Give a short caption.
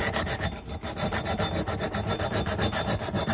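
Metal hand file rasping rapidly up and down in the exhaust port of a two-stroke engine cylinder, smoothing the rotary-cut marks left by grinding flat before sandpaper. The strokes run fast and even.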